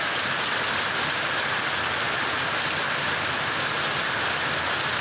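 Heavy rain pouring down in a strong wind, a steady dense hiss.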